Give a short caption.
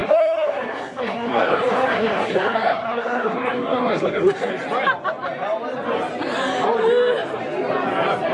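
A group of people chattering, many voices talking over each other at once.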